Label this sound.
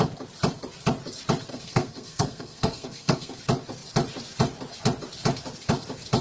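water pump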